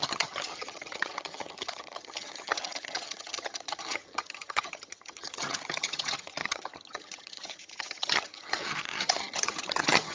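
A Lay's Kettle Cooked potato chip bag crinkling and rustling in irregular bursts as it is pulled open at the top seal. It is loudest about eight and a half and ten seconds in.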